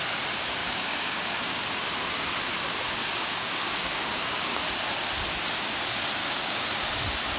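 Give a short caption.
Steady rushing roar of a jungle waterfall.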